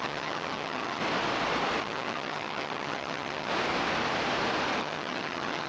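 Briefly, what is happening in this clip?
Rushing water of the Leuk stream and its waterfall through the town.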